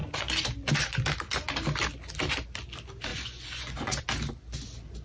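Paper cut-out puppets on wooden sticks being picked up, moved and set down on a table: soft, irregular clicks, taps and paper rustles.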